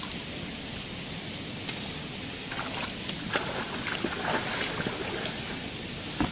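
Shallow stream running, with splashing as a person scoops water by hand and then wades through it; a cluster of splashes and sloshing steps falls in the middle.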